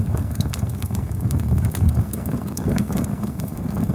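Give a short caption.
Wood fire in a fireplace crackling: irregular sharp pops and snaps from the burning logs over a steady low rumble of the flames.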